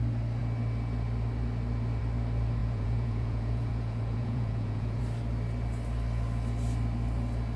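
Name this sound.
machine hum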